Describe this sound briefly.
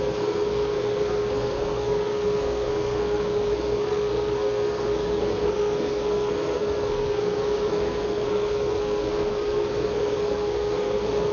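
A steady hum held on a single pitch over constant background hiss.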